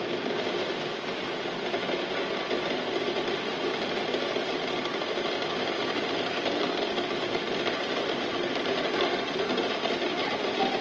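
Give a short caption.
Eggs rattling against the bottom of a stainless steel pot and against each other in boiling water, a steady, continuous clatter over the bubbling.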